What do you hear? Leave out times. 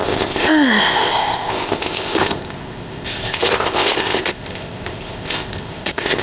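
Rummaging through a car's centre console: papers rustling.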